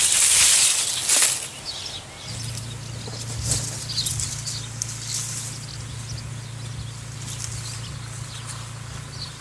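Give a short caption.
Garlic plants rustling as they are handled, with a few sharp crackles of the leaves and stalks.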